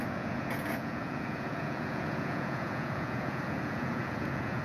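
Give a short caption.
A Class 43 HST power car's diesel engine and a train of Mk3 coaches rolling past.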